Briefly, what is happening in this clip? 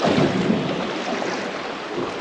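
Wind buffeting the microphone and sea water lapping and slapping irregularly against the hull of a small fishing boat.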